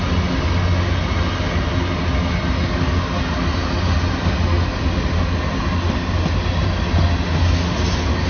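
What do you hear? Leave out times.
Freight train's hopper cars rolling past close by: a loud, steady rumble of steel wheels on rail with some clickety-clack.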